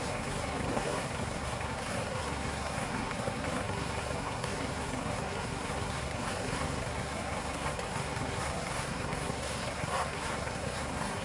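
Dodge Stratus engine idling steadily during a carburetor-cleaner spray test for vacuum leaks around the intake and injectors. The idle holds without stumbling, the sign that no leak is left.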